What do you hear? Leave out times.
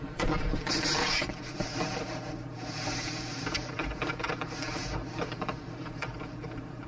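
Irregular clicks and knocks of objects being handled close to a microphone.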